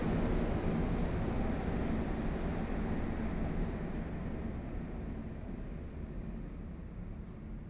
Taipei, Taiwan - In the track below
In the track below, By the sound of trains, Traffic Sound, Binaural recordings, Zoom H4n+ Soundman OKM II
Taipei City, Taiwan, 20 January, ~18:00